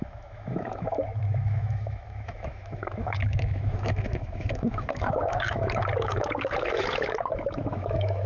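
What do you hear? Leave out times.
Underwater sound picked up by a camera in a waterproof housing: muffled gurgling water with scattered sharp clicks and a steady low hum.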